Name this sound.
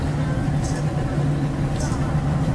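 boat engine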